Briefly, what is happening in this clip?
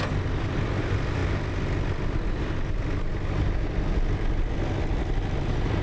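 A farm tractor's diesel engine running steadily under load as it pulls a mounted plough through stubble, with a constant low hum.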